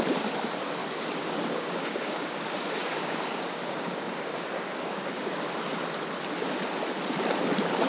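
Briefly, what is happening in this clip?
Sea waves washing and swirling over shoreline rocks.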